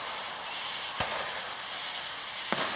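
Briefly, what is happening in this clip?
Aerial fireworks display.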